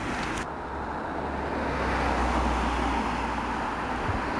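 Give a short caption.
Road traffic passing, vehicles swelling up and fading away one after another over a low hum.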